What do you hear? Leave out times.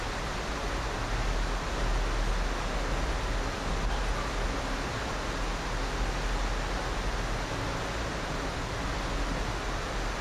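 Steady rushing and low rumble of the Amtrak Empire Builder running at speed, heard from inside a passenger car.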